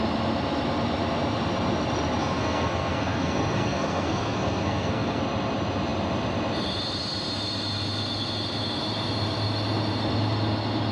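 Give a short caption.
Class 40 diesel-electric locomotive 40106 heard from inside the cab under power, its English Electric 16SVT V16 engine running with a high turbocharger whistle that rises steadily in pitch.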